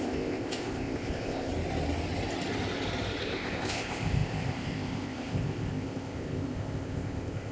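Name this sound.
bus engine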